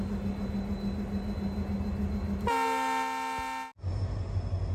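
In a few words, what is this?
diesel locomotive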